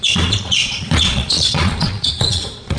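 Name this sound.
basketball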